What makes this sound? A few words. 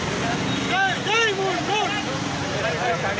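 motorcycles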